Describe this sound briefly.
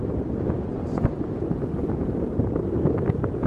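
Wind buffeting the microphone of a phone in a moving car, over a steady rumble of road noise, with many short sharp clicks scattered throughout.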